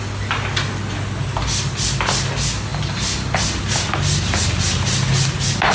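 Soft, repeated rubbing and crinkling strokes of a hair-colouring job: a gloved hand working a foil or plastic strip against a section of hair. One sharp click comes about five and a half seconds in, over a steady low hum.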